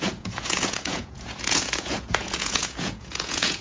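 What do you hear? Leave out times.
Slime squeezed and pressed by hand, giving dense runs of crackles and pops in bursts; in the later part it is floam packed with foam beads, crackling as it is kneaded.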